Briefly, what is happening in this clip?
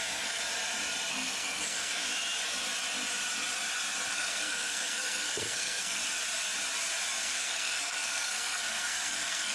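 LNER A4 class steam locomotive 60019 Bittern letting off a loud, steady hiss of steam as it moves slowly in reverse.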